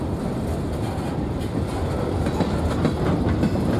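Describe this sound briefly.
Freight train cars (covered hoppers, boxcars and gondolas) rolling steadily past, their wheels clattering over the rail joints in a continuous rumble.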